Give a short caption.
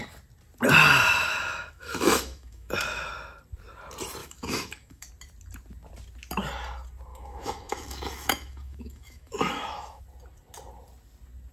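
A person drinking soup straight from a tilted bowl: a series of separate slurps, gulps and chewing sounds.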